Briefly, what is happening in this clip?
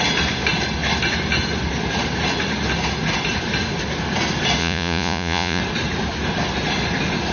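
Freight train of open gondola wagons rolling steadily past, its wheels clacking over the rail joints.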